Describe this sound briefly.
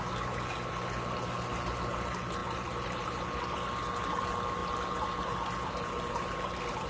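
Steady trickle of water running into an aquarium, over a low steady hum from the tank's filter pump.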